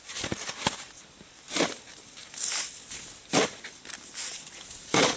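Shovel digging deep snow: a series of irregular crunching, scraping strokes as snow is cut and thrown aside, the loudest near the end, clearing down to the ice for an ice hole.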